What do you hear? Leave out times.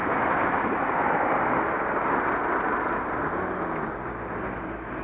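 Wind buffeting the microphone of a camera on a moving bicycle, a steady rushing noise with road rumble underneath and a few short knocks from bumps in the road surface.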